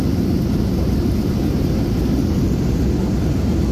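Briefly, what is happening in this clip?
Cabin noise of a Boeing 737-800, with its CFM56-7B engines and airflow making a steady loud rumble through final approach, touchdown and the runway roll.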